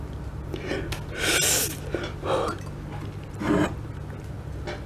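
A person gasping and sniffing from the burn of very spicy noodles: three short, sharp intakes of breath, the longest about one and a half seconds in, over a steady low hum.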